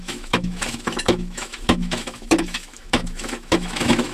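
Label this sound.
hammer and chisel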